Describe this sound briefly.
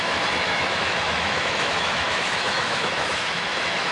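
A CSX coal train's hopper cars rolling past at a steady pace: a continuous rumble and clatter of wheels on the rails, with faint high wheel squeal.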